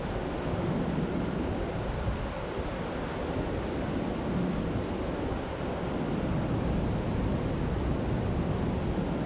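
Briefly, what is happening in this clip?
Waterfall making a steady, even roar of falling water, with some low wind rumble on the microphone.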